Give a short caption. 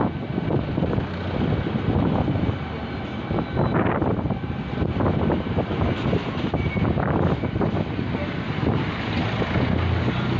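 Ride-along sound of a motorcycle moving through town traffic: steady engine and road noise that surges unevenly, with passing traffic around it.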